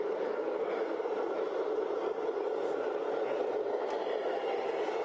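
Radio-controlled scale model trucks driving, a steady whir with no breaks.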